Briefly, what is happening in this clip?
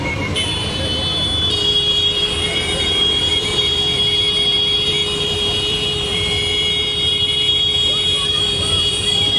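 A procession of many motorcycles rides past with engines running. Long, high, steady blasts of horns or whistles sound on and off over the engine rumble, with voices shouting and rising and falling.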